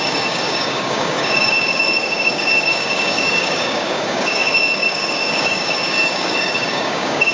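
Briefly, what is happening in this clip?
Panel loader and sizing and edge-banding line running.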